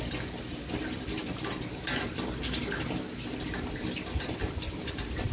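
Thunderstorm rain falling and running, with scattered drips ticking and a low rumble underneath; one sharper tick about one and a half seconds in.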